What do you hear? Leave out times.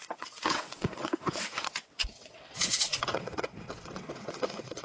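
Scattered clicks, knocks and scrapes of hands and a screwdriver handling the plastic housing of an old canister vacuum cleaner while its rusty screws are taken out.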